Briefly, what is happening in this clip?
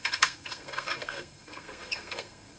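Allen key tightening the bolts that fix outrigger feet to a floorstanding speaker's base.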